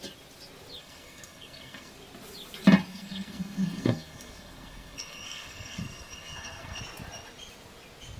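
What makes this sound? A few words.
clay pot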